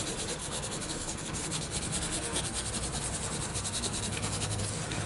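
Prismacolor coloured pencil shading on a book page in rapid, even back-and-forth strokes, a faint scratchy rub of pencil on paper.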